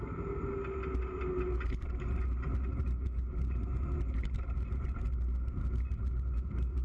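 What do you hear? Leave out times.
Mountain bike riding, heard from the bike: a steady low rumble of wind and tyre noise.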